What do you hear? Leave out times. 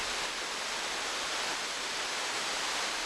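Waterfall.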